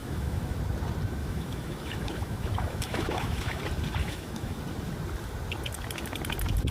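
Dog wading out of the shallows at a pond's edge, its legs splashing through the water in two bursts: about two and a half seconds in and again near the end.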